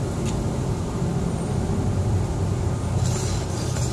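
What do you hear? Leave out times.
Steady low hum and rumble of the barbecue grill's exhaust ventilation.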